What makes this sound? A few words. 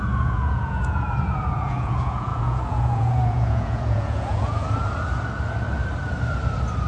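police siren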